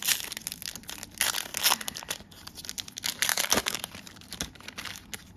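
Foil wrapper of a Donruss Elite football card pack being torn open and crinkled by hand, in irregular crackling bursts of tearing and rustling.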